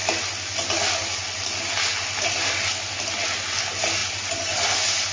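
Sliced carrots and green beans sizzling in hot oil in a kadai, stirred with a spatula, with light scrapes and taps against the pan.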